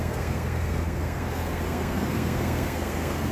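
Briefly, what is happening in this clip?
Steady low drone of a tour boat's engine under way, mixed with a constant rush of wind and water.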